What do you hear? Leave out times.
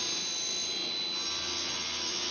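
Table saw running and cutting wood, its blade taking a half-lap joint out of a board in several passes, with a steady whine over the cutting noise.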